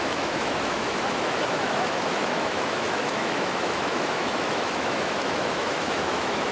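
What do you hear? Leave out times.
Fast, shallow river riffles rushing over rocks: a loud, steady, even rush of water with no breaks.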